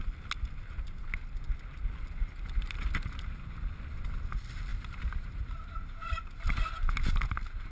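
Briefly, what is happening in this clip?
Turner downhill mountain bike ridden fast down a dirt trail, heard from a camera on the rider: wind buffeting the microphone as a steady low rumble, with constant rattling and clicking from the bike and mount over the bumps.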